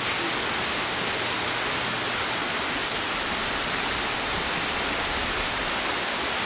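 Steady even hiss of outdoor background noise, with three faint short clicks.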